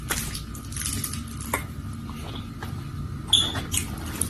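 A person chewing a battered fried onion ring, with scattered small mouth clicks and a short, sharper crackle about three and a half seconds in, over a steady low hum.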